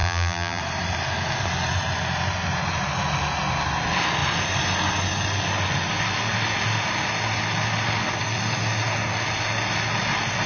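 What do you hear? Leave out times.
Soldering torch flame hissing steadily while heating a sheath for soldering, over a low hum.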